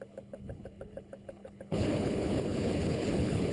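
A hot-air balloon's propane burner fires in one long, loud, steady blast starting suddenly about one and a half seconds in. Before it, a small engine runs with a quick, even pulse of about five beats a second.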